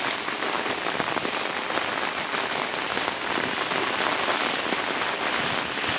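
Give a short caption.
Heavy typhoon rain falling steadily, a dense patter of drops on wet paving.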